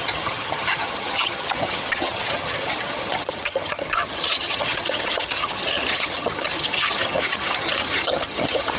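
Close-miked eating sounds: wet chewing, lip-smacking and biting into the skin of a cooked pig's leg, heard as a quick, irregular run of smacks and clicks.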